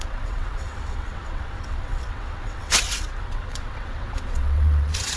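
Small handling noises as piston oil ring parts are picked up: a sharp click about two and a half seconds in, then a low thump and rustling near the end, over a steady low hum.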